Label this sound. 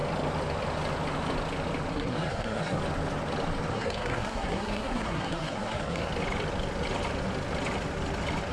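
truck engine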